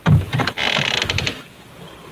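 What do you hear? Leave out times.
Gear being handled in a small paddle boat while a handline is worked on a round spool.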